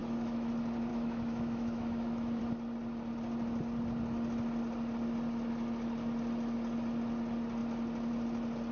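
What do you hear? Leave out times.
Engine running at a constant speed on a utility service truck, a steady loud drone whose pitch never changes.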